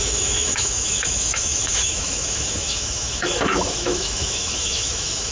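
Red-hot steel knife blade held in tongs being quenched in a barrel of water: a few light clicks, then a short burst of splashing and sizzling about three and a half seconds in as the blade goes under. Insects keep up a steady high buzz throughout.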